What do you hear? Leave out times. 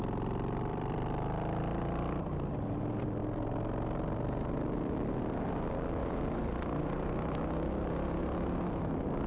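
Motorcycle engine under way, its pitch rising several times as it accelerates, over a loud steady low rumble.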